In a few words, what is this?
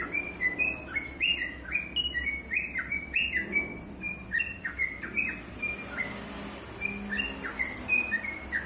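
lovebird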